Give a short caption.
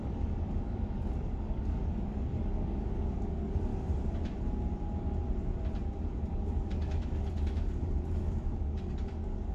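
Interior sound of a Gillig Advantage low-floor transit bus under way: steady engine and road noise with a deep low rumble.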